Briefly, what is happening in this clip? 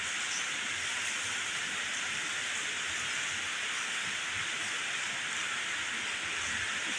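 Steady rain falling, an even noise that holds unchanged throughout.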